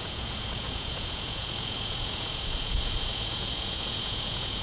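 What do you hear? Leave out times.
Insects trilling steadily in a summer daytime chorus.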